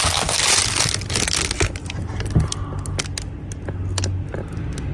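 Crinkly rustling of a van's window covering being pulled aside close to the microphone, loudest in the first two seconds. After that come scattered light clicks over a faint low hum.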